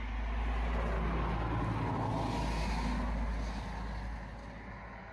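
A road vehicle passing by, its sound swelling to a peak about halfway through and then fading away.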